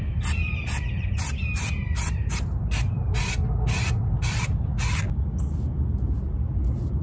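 Aerosol can of Zinsser B-I-N shellac-based spray primer hissing in short spurts, two or three a second, stopping about five seconds in, over a steady low rumble.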